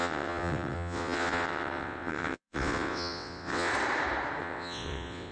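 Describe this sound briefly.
Squash ball smacked by rackets and off the court walls during a rally.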